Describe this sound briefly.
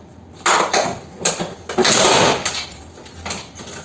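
Irregular clicks, knocks and rattles of metal and plastic as a split air conditioner's indoor unit is dismantled and its finned evaporator coil is worked loose and lifted from the housing.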